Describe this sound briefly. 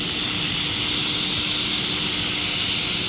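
PE plastic pipe extrusion line running.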